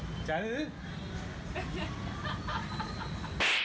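A brief, sharp whoosh near the end, the loudest sound here, over a low steady background noise, with a short spoken word near the start.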